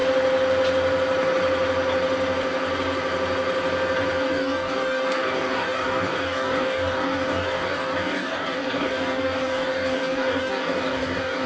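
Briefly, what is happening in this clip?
Bridgeport milling machine running, its spindle motor and belt head giving a steady whine with a low hum beneath.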